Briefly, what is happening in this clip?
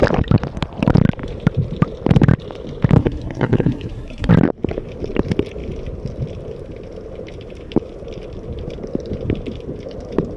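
Underwater sound from a submerged camera in a waterproof housing: muffled gurgling water with irregular knocks and thumps.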